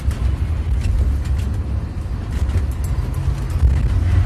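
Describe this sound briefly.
Bus moving along the road, heard from inside its driver's cabin.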